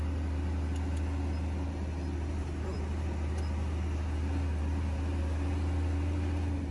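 Truck engine drone and road noise heard from inside the cab while driving: a loud, steady low hum with a constant higher tone above it.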